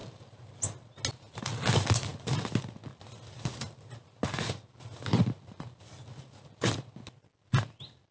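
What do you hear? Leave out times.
Small spade digging into forest soil.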